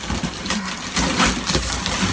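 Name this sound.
cardboard box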